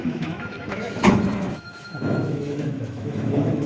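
Several people talking over one another in the background, with a single sharp knock just over a second in.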